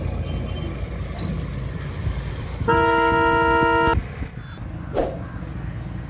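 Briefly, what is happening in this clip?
A train horn sounding two loud, steady blasts.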